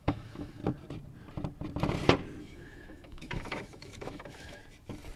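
Wooden knocks, clunks and scrapes of a frame assembly jig's board being pulled out and the assembled wooden beehive frames being handled, a few scattered knocks of varying loudness.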